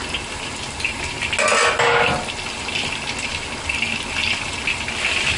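Flour-coated pork pieces deep-frying in hot oil in a wok over raised heat, a steady sizzle. About one and a half seconds in, a metal spatula clanks and scrapes against the wok a few times.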